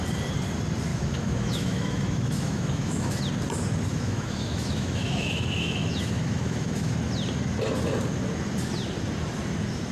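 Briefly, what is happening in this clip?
Steady low outdoor rumble with short falling bird chirps scattered throughout, and a few sharp knocks.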